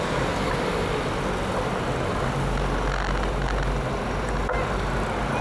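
Wind and road rumble on a camera riding on a moving bicycle, the low rumble heavier from about halfway through, with one sharp click about four and a half seconds in.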